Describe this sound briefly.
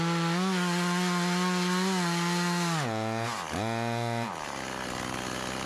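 Two-stroke chainsaw cutting wood at high revs, its pitch dipping and recovering again and again under the load of the cut.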